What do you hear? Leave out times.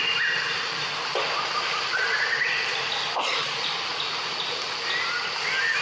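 Forest ambience.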